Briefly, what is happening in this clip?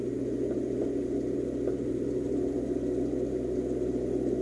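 Car engine and tyre noise heard from inside the cabin.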